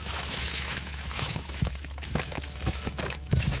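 Bubble wrap being handled and unwrapped, crinkling throughout with a few sharp crackles and knocks, most of them in the second half, over a low steady hum.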